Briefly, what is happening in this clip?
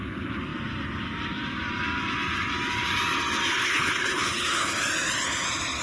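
Freewing Avanti RC jet's 80 mm WeMoTec 11-blade electric ducted fan on a fast pass.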